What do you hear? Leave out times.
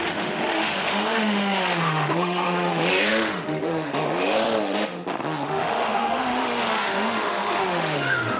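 Group A rally cars' turbocharged four-cylinder engines revving hard, the pitch climbing and dropping again and again through gear changes and lifts, with tyre noise as the cars are driven on the limit on tarmac.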